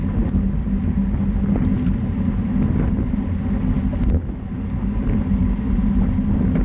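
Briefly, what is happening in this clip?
Steady wind noise on the microphone of a camera mounted on a road bike riding at about 30 mph, with road noise underneath.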